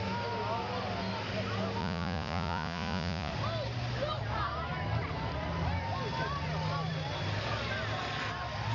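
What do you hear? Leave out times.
School bus engines running and revving as the buses manoeuvre, under steady crowd voices.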